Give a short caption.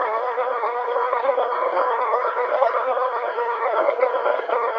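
Steady whirring and rolling noise of an HO-scale model freight train in motion, its wheels running on the track, heard through a camera riding on a flat car in the train.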